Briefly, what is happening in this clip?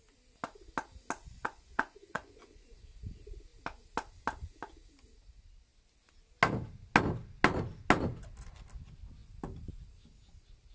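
Wood chisel being struck to cut a mortise into a timber beam: sharp knocks in quick groups of two to four with short pauses between.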